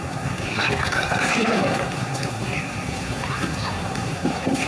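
Water splashing and trickling as macaques wade and swim in a shallow pond, with a louder stretch of splashing about a second in.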